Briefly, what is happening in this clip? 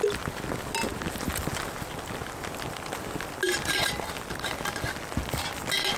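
A blackened metal camp kettle being filled from a steel bottle and set onto a crackling campfire. Metal clinks and knocks are spread through, several ringing briefly, over the steady crackle and hiss of the fire.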